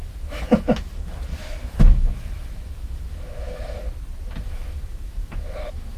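Hands working a wire crimping tool while fitting a spade connector to a wire: quiet handling sounds, with two short sounds a little under a second in and one sharp knock about two seconds in.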